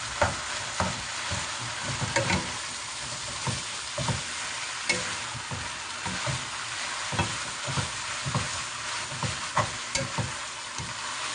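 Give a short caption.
Beef and soaked seaweed sizzling in a wok while a wooden spatula stirs them, knocking and scraping against the pan.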